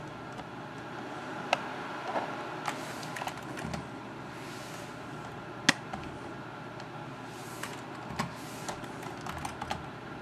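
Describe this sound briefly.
Computer keyboard keys pressed one at a time, irregular clicks and taps while moving through the BIOS menus.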